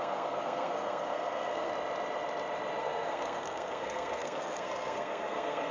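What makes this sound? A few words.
water pump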